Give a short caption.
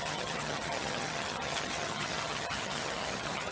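Fountain jet splashing steadily into its pool, a continuous even rushing hiss.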